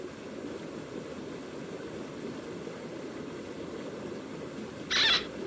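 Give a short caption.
Steady rush of river water flowing past the bank.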